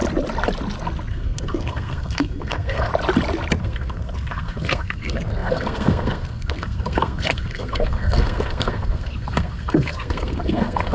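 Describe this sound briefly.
Water splashing and dripping around a kayak under way as it is paddled, a continual patter of small irregular splashes and drips.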